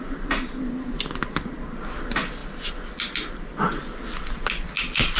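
Hand crimping tool clicking as it crimps a small round terminal onto a wire end: a run of sharp clicks, coming thicker and louder in the last few seconds.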